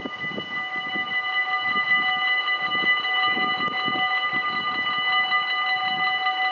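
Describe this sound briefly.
Dutch AHOB level-crossing warning bells ringing continuously as the crossing activates, several bells at different pitches sounding together.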